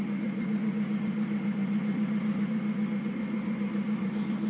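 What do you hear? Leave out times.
Freshly rebuilt Nissan KA24DE 2.4-litre twin-cam inline-four running at a steady idle.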